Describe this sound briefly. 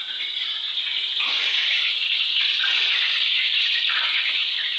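Coated chicken pieces deep-frying in hot oil.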